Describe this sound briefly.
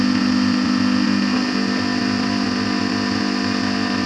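Lidl electric ice cream maker running with a steady hum, its motor turning the paddle in the freezer bowl while the chocolate mixture is poured in.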